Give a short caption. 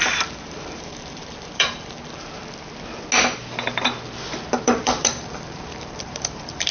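Scattered short sharp clicks and knocks: eggs tapped and cracked on small ceramic ramekins and the ramekins clinking against the countertop and skillet.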